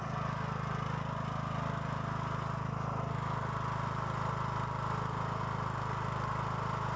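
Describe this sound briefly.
Craftsman riding lawn tractor with a hydrostatic transmission, its engine running steadily as it drives through deep mud.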